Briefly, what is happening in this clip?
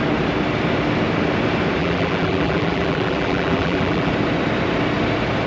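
Engine of an old self-propelled farm machine running steadily at idle.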